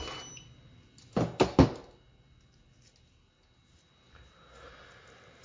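Small objects handled on a hard tabletop: two or three sharp clicks about one and a half seconds in, then faint soft rustling. A faint steady high tone runs underneath.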